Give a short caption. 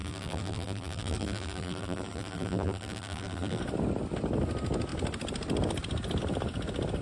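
Single-cylinder diesel engine of a Kubota two-wheel walking tractor running under load as it pulls a rice-field sprayer rig. The sound swells and fades.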